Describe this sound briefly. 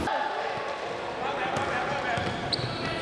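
Live pickup basketball game sound on a hardwood court in a large gym: a basketball bouncing, sneakers squeaking in short high chirps, and players calling out, all echoing in the hall.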